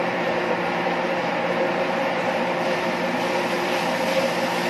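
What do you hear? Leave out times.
Steady machine hum of kitchen equipment: a low drone with several fixed tones over it, holding an even level.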